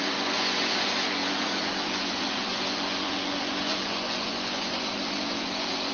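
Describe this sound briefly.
A 22 kW wood chip hammer mill running steadily while crushing wood chips: a constant motor hum with a dense rushing noise from the chips being milled and blown through.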